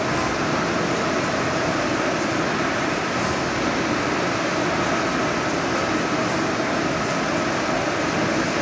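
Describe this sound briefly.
EFI VUTEk HS100 Pro UV LED inkjet printer running while printing on roll media.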